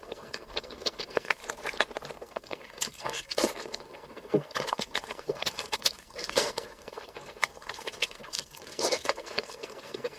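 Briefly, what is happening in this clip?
Close-miked ASMR eating sounds: wet chewing and mouth clicks as mutton curry with rice is eaten by hand, with the food squishing under the fingers.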